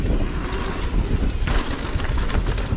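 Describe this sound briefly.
Wind rushing over the camera microphone during a fast mountain-bike descent on a dirt trail, mixed with tyre noise and knocks and rattles from the bike over bumps.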